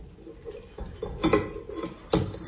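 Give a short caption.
Small crabs tipped from a glass bowl into a glass pitcher, their shells clicking and knocking against the glass in a handful of separate knocks.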